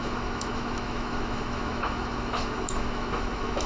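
About five light, irregularly spaced computer mouse clicks while a window is being resized on screen, over a low steady room hum.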